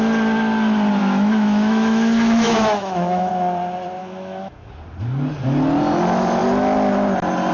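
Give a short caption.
Rally cars flat out on a gravel stage, four passes one after another. Each engine revs hard, rises and drops through gear changes, with a hiss of gravel under the tyres. The sound is very loud, close to overloading.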